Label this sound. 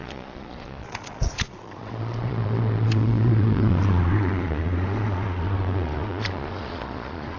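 engine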